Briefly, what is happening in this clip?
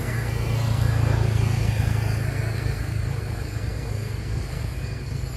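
A motor vehicle's engine rumbles past.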